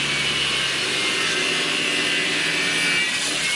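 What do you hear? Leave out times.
Table saw with a rip blade running steadily, taking light passes of about half a millimetre off the edge of an ash blank to true it, in place of a thickness planer.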